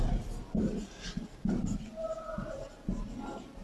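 Marker pen writing on a whiteboard: a few faint, short strokes, with a brief squeak about midway.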